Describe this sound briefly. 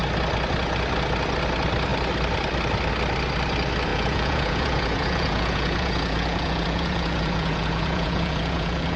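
MAN truck's diesel engine idling steadily.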